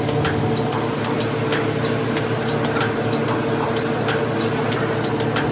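Steady machine hum with a light regular ticking, two or three ticks a second; it cuts off abruptly near the end.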